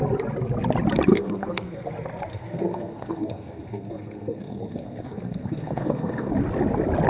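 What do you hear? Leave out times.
Scuba regulator breathing underwater.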